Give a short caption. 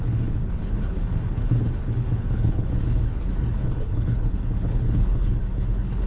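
Iveco F1CFA401A 3-litre CNG engine of an MMI Urby LE city bus running under way, heard from inside the bus, its pitch falling and rising a few times as the bus slows and pulls away. A heavy low road rumble and a steady air hiss run underneath.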